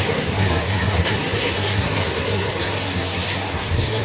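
Steady background hum and hiss, with a few faint metallic clicks of gearbox selector forks and shafts being handled.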